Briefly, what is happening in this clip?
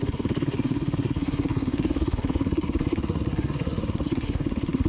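Enduro dirt bike engine heard from the bike itself. It runs steadily.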